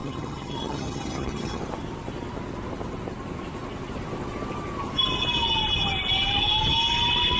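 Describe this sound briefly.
Emergency vehicle siren.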